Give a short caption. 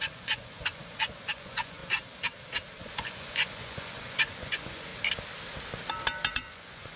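Ground pork with green onion and garlic sizzling steadily in a cast-iron skillet, with a metal utensil clicking against the pan as it is stirred.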